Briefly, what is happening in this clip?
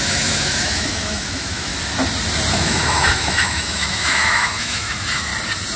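High-pressure washer spray hitting a truck, a steady loud hiss of water.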